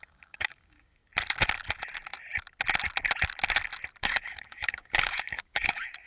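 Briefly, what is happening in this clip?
Water rushing and crackling against an underwater camera housing towed on a trolling line, with dense sharp knocks and rattles in two loud stretches.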